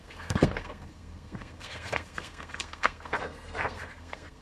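Paper sheets handled on a desk: a thump about a second in as the stack is set down on the desktop, then several bursts of paper rustling as the sheets are spread out and smoothed flat.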